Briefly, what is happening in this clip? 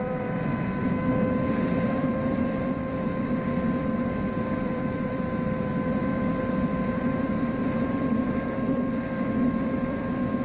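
AtomRC Dolphin FPV plane's electric motor and propeller running at a steady whine, with airflow rushing over the onboard camera's microphone.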